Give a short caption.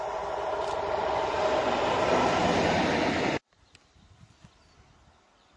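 SM42 diesel shunting locomotive approaching, its engine and running gear growing steadily louder.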